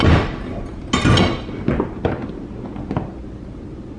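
A hard-shell suitcase being lifted and set down onto a bathroom scale: a thump just after the start, a louder clattering knock about a second in, then a few light clicks as it settles.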